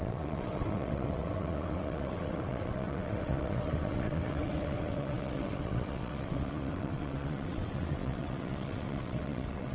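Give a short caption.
Diesel engine of a large mining haul truck fitted as a water tanker, running steadily as it drives slowly over rough ground.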